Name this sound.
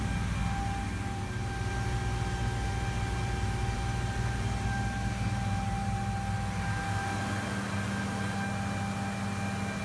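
tractor engine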